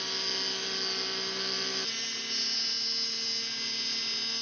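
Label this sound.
CNC router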